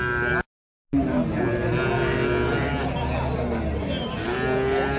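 Young calves bawling: several long, drawn-out moos, one sliding down in pitch. A brief dropout to silence falls just under half a second in.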